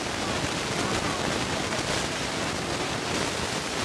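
Steady, even hiss of background noise with no distinct event and no clear speech.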